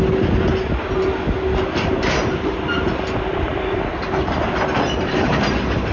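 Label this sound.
freight train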